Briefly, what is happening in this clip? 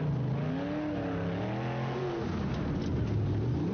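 Rock bouncer buggy engines revving hard over and over, the pitch swinging up and down as the drivers work the throttle to claw up a slick, muddy hill climb.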